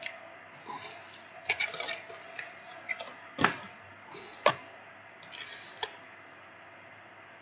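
Blue plastic retail pack of a laptop DDR4 RAM module being prised open and the stick taken out: scattered plastic clicks and crackles, with two sharper snaps around the middle, stopping about five and a half seconds in.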